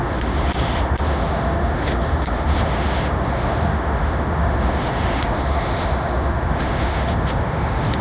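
A few faint, sharp clicks of small metal tools being handled in a scrap pile, the sharpest near the start, over a steady low background noise.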